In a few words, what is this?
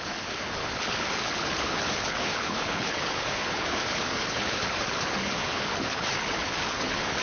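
stream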